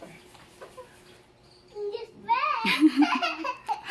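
A young child's high-pitched excited squealing, the voice sliding up and down in pitch, starting about halfway in.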